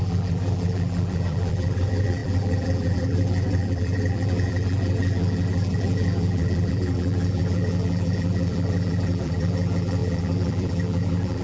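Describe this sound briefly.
GM LS V8 engine breathing through a newly built 2.5-inch dual exhaust.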